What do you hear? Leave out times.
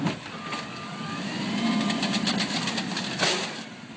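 Automated side-loader garbage truck at work: the diesel engine revs as the hydraulic arm whines up and down, lifting and dumping carts, with clanks and a couple of short beeps.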